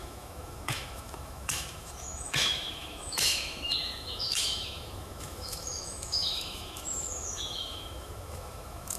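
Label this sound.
knife on wood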